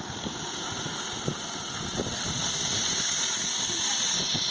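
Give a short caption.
Seafood deep-frying in a wok of hot oil.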